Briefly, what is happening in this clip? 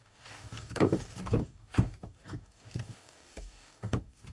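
Irregular knocks, thuds and scrapes of boots on a wooden plank floor and of firewood being handled and split into kindling.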